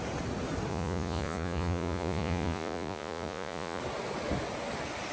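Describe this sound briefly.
Ocean surf: small waves breaking and washing up a sandy beach in a steady wash, with wind buffeting the microphone in low, irregular rumbles.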